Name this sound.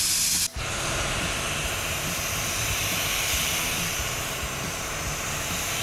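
paint spray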